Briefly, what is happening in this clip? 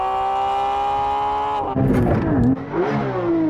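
Porsche 718 GT4's 4.0-litre flat-six breathing through a Kline Inconel exhaust, driven hard: the engine note climbs steadily in pitch through each gear and drops sharply at every shift, many times over, with a few short throttle blips in between.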